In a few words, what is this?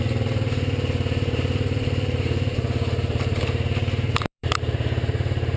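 motorcycle engine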